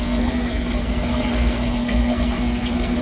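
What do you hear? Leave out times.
Aquarium filter running steadily: a low motor hum under trickling, bubbling water with small scattered drips.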